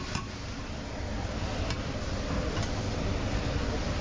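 Vegetables sizzling on a hot steel teppanyaki griddle, a steady hiss, with a few sharp clicks of a metal spatula against the plate.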